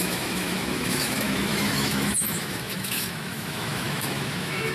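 Steady hum of a vehicle engine running in the background, over handling noises as hands move a plastic-wrapped water pump in its cardboard box. There are a few light clicks, and a brief sharp squeak about two seconds in.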